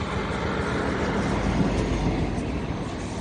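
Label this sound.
train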